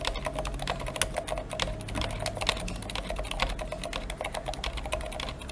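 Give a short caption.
Continuous fast typing on a Monstagear NINJA87 Alu XO aluminium tenkeyless mechanical keyboard fitted with stock, unlubed Healios v2 silent linear switches and stock hybrid stabilizers: a dense, irregular run of keystroke clacks.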